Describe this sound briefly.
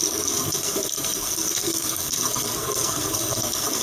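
Scuba diver breathing through a regulator underwater.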